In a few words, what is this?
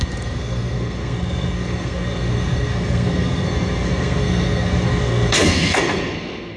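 motor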